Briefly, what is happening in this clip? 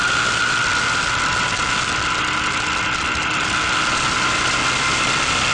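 Riding a motorcycle at road speed.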